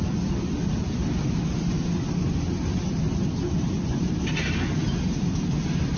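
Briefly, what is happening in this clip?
Steady low roar of a hot-glass workshop's gas-fired furnace burners.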